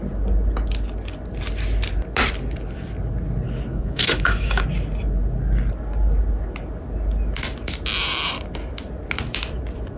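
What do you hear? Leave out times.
Handling of a cardboard gift box and its paper packaging: soft rustling, scraping and light taps.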